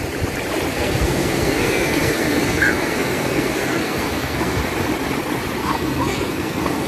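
Small waves washing up onto a gently sloping sandy beach: a steady rush of surf.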